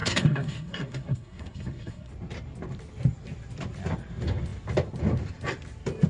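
Hands working wires and a crimp connector in a freezer's sheet-metal compartment: irregular clicks, taps and light knocks of handling, with a low steady rumble underneath.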